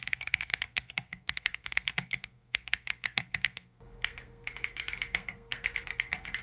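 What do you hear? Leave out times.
Typing on a FROG MINI mechanical keyboard with full metal keycaps over Geon Clear switches: a fast, dense run of keystroke clacks, broken by a few short pauses.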